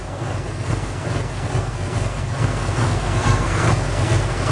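Tour boat's engine running steadily under way, a low even hum, with wind on the microphone and water rushing past the hull.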